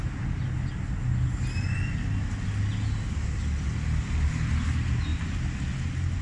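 A low, steady outdoor rumble of street background noise, with a couple of faint short high chirps about one and a half seconds in.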